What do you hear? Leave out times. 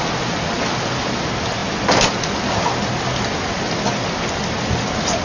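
Steady rain falling on a small river ferry boat's roof and the river around it, an even hiss.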